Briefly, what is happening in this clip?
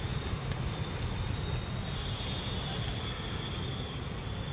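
Steady low rumble of city street traffic, mixed with the wings of a flock of feral rock pigeons flapping close by.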